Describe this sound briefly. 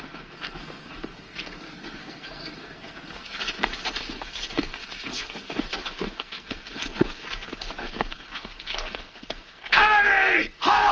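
Many feet marching and shuffling on a dirt road, an irregular patter of steps.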